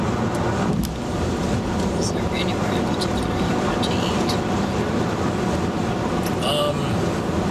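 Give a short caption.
Steady tyre and road noise inside the cabin of a 2011 VW Tiguan cruising at highway speed.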